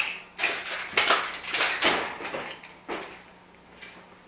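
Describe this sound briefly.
Footsteps scuffing and crunching through scattered storm debris on a tile floor, with clinking and clattering of loose fragments.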